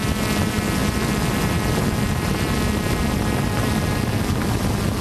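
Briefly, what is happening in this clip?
DJI Phantom 2 quadcopter's motors and propellers buzzing steadily in flight, mixed with wind rushing over the microphone.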